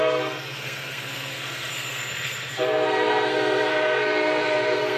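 Coaster diesel locomotive's multi-tone air horn sounding a short blast, then a long blast starting nearly three seconds in, over the steady low rumble of the locomotive and its passenger cars rolling past.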